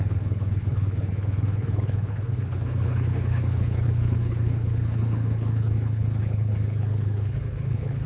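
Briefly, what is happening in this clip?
Engine of a small open utility vehicle running steadily as it drives.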